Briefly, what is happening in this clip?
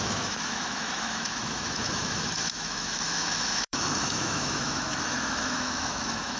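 Steady road-traffic noise, with a few brief sharp clicks.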